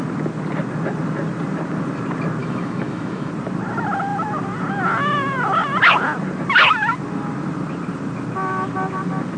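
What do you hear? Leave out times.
Two dogs fighting: a small terrier yelping and whimpering in high, wavering cries while a Doberman growls.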